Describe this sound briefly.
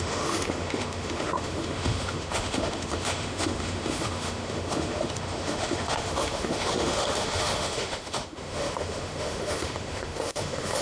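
A raccoon foraging close to the camera.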